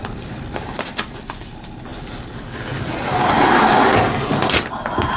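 Translucent protective wrapping sheet rustling as it is pulled off and slid out from under a MacBook Pro laptop, swelling and fading over about two seconds. Light clicks and taps from handling the laptop and box come before and after it.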